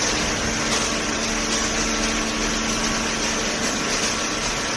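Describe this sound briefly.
Horizontal cardboard baler and its feed conveyor running, with a steady mechanical hum from the hydraulic power unit and drive motors.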